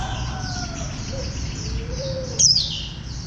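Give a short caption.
White-eye calling.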